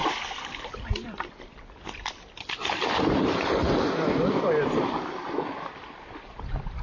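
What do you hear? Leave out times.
A dog swimming and splashing through shallow lake water while fetching a stick, in two bouts of splashing.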